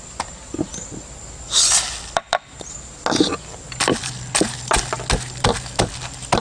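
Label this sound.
mortar and pestle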